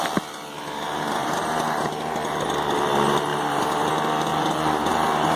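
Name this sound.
RC car engine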